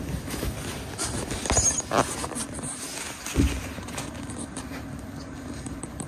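Two cats play-fighting on bedding: soft scuffling and rustling of fabric, with a sharp tap about one and a half seconds in and a dull thump a couple of seconds later. A faint steady hum sits underneath.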